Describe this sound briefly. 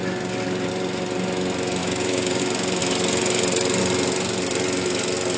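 A steady small-motor drone, like a lawn mower running at a distance, with a constant pitch.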